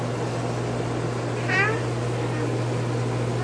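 A toddler's short high-pitched squeal, falling in pitch, about halfway through, and a fainter one near the end, over a steady low hum.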